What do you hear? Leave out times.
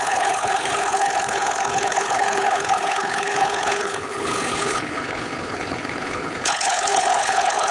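Scroll saw running, its reciprocating blade cutting a narrow slot in a thin wooden blank.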